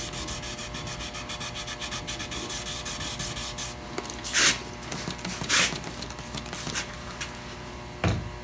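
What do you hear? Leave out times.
Fine 3000-grit wet sandpaper on a sanding block rubbing back and forth over the wet varnished hull of a wooden half model, in quick, even strokes: the finish wet sanding of the varnish toward a smooth, high-gloss surface.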